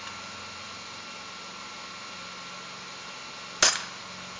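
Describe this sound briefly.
Hand hammer striking red-hot steel of a spear head on a round block anvil.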